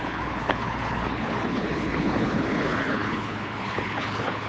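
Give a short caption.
Wind rushing over the microphone of a camera carried by a trail runner running down a dirt and stone trail.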